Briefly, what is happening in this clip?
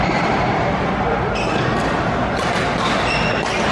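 Badminton being played in a large, echoing indoor hall.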